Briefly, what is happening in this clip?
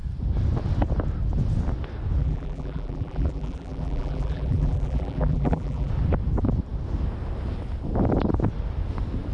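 Wind buffeting a body-mounted action camera's microphone as a skier descends fast through deep powder, with the rushing and swishing of skis cutting through snow. It is a steady, loud rumble broken by irregular short surges.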